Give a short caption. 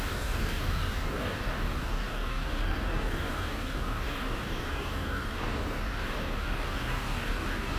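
Steady road traffic noise: a constant low rumble of vehicle engines.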